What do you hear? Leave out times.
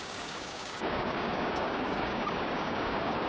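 Thin curtain of water dripping and trickling off a mossy rock overhang: a fine, hissing patter of many drops splashing.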